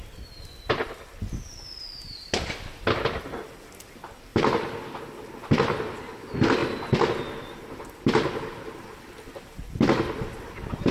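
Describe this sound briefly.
Fireworks going off.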